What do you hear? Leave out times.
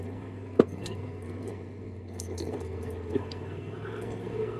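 Yamaha Ténéré 700's parallel-twin engine running quietly and steadily at low revs as the bike rolls down a loose gravel track, with a few sharp clicks.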